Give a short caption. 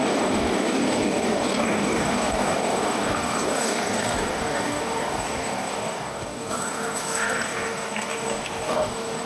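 Stainless electric kettle boiling.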